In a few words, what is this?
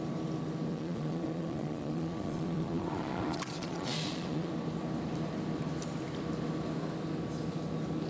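machine hum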